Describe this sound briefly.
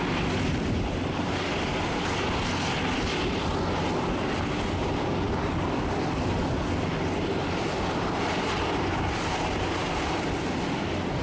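Boeing 787-10 airliner taxiing.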